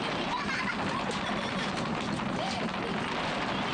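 People's voices, not clear enough to make out words, over a loud, steady background noise.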